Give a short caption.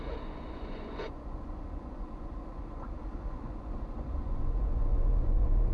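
Car engine and cabin rumble heard from inside a car idling at a stop.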